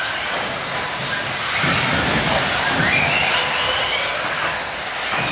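1/10-scale electric off-road RC buggies racing on a carpet track. Their motors and gearing give a high whine that rises and falls as they accelerate and slow, over a steady noisy din, with a few short low thuds.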